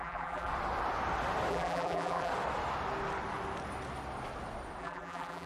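Motorway traffic passing below: a steady rush of tyre and engine noise that swells as vehicles go by, loudest about one and a half seconds in, then easing off near the end.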